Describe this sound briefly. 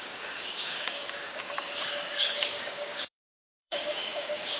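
Tropical rainforest ambience.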